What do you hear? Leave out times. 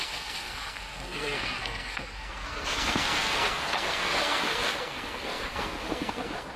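Mountain bike tyres rolling over dry fallen leaves and dirt, with wind buffeting the microphone as the bikes move.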